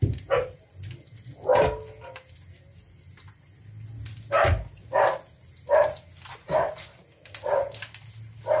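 A dog barking in a run of short barks, spaced about half a second to a second apart.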